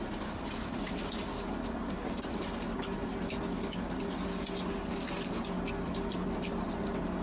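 Steady hum of a car idling, heard inside the cabin, with many small scattered clicks and crackles from people eating pizza.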